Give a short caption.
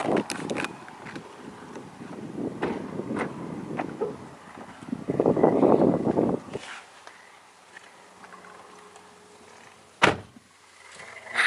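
Footsteps and irregular handling noise beside a car.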